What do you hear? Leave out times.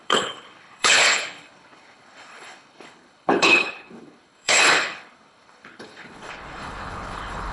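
Hammer blows on a steel ball punch, sinking a copper disc into a steel dishing block to dish a bowl.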